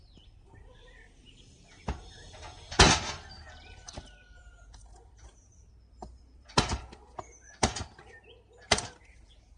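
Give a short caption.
Homemade spring-loaded lever wood splitter.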